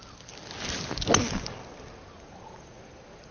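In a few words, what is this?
golf club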